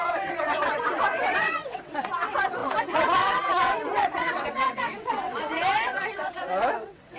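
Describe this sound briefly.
Many people talking at once, their voices overlapping in a loud, continuous chatter.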